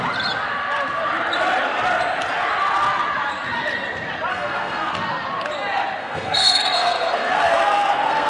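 Basketball being dribbled on a hardwood gym floor under spectators' overlapping talk and calls, which echo in the hall. A brief high-pitched squeal cuts through about six and a half seconds in.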